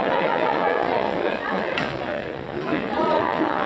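Many students chattering at once in a crowded lecture hall.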